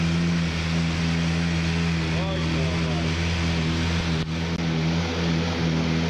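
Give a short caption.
BMW M1000 RR's 999 cc inline four-cylinder engine idling steadily, its tone even, with no revving.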